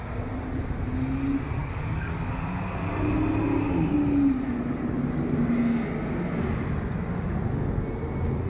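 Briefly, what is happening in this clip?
Steady low rumble of wind buffeting the onboard camera microphone as the SlingShot ride capsule bounces and spins in the open air.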